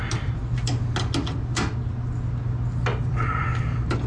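Irregular sharp metal clicks and clinks of a wrench on the fuel filter's line fittings as they are snugged tight, with a short scrape a little past three seconds in, over a steady low hum.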